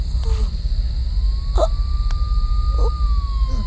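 Three short, pained gasps from an injured person lying on the road, over a steady high chirring of crickets and a low rumble. From about a second in, a faint long tone slowly rises and then falls, like a distant siren.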